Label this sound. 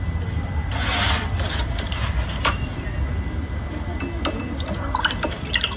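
liquid pouring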